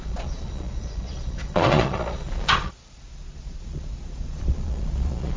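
Metal gate rattling as it is handled, followed by a sharp clank less than a second later.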